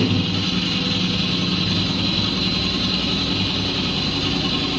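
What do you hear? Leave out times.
Blown film plant running steadily: a continuous machine drone with a steady high-pitched whine over it.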